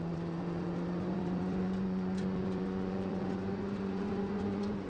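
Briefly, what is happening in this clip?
1994 Mazda Miata's 1.8-litre four-cylinder engine pulling under steady throttle, heard from inside the cabin, its revs rising slowly and evenly.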